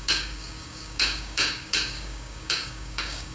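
A stylus clicking and tapping on the glass face of an interactive whiteboard as a word is handwritten on it: about seven sharp, unevenly spaced clicks.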